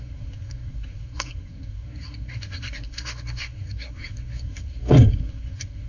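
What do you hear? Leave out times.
Small cardstock pieces being handled and pressed into place on a cutting mat, with faint scratchy rustles and ticks.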